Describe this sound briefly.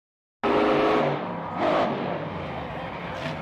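Monster truck's supercharged V8 revving hard and repeatedly, rising and falling in pitch.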